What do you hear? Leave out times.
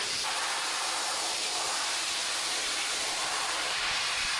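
Dry ice blaster spraying compressed air and ground dry ice through a broad nozzle at about 80 PSI onto a vehicle frame: a continuous loud, high hiss that shifts a little in tone now and then.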